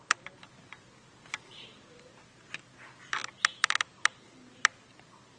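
Sharp clicks: a few single ones, then a quick cluster of them about three and a half to four and a half seconds in.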